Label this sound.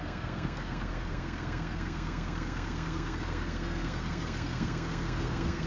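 minibus engine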